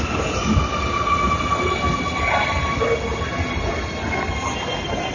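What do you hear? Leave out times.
Electric metro train moving alongside the station platform.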